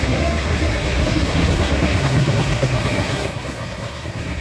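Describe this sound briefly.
Freight train of open-top hopper and gondola cars rolling past, a steady rumble of steel wheels on rail with some clickety-clack over the rail joints.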